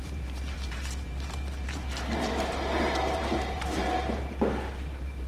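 Hands working a small ball of bread dough on a floured wooden table: a couple of seconds of rubbing and handling, ending in one sharp tap as it is set down, over a steady low hum.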